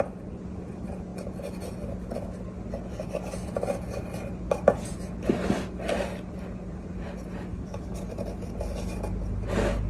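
Pencil drawing guide lines on a rough-carved wild cherry wood sculpture: faint, intermittent scratching strokes with a few light taps, over a steady low hum.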